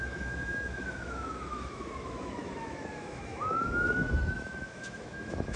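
A siren wailing: one tone that rises, holds, slides slowly down, then sweeps back up about three and a half seconds in and holds again.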